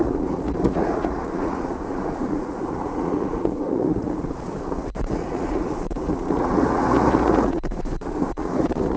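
Wind buffeting the camera microphone while the filmer rides down a ski slope: a loud, uneven rushing noise that swells and dips.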